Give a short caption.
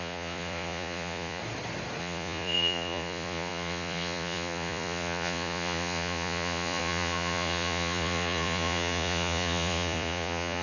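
Tractor engine and motorcycles driving through floodwater.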